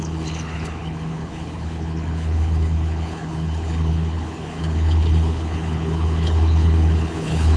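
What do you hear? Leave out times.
Battery-electric EGO zero-turn mower running with its blades cutting grass.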